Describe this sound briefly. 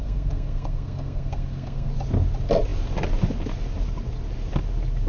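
Car turn-signal indicator ticking steadily inside the cabin over the low hum of the engine.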